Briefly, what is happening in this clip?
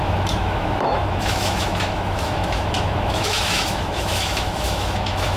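Steady low hum and rumble.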